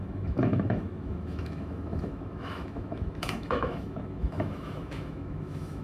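Light handling noise: a few short soft knocks and rustles about half a second in and again midway, over a low steady hum.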